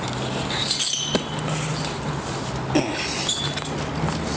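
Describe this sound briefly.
Steady road-traffic noise with a low engine hum, broken by several sharp clicks and clinks of something knocking close by.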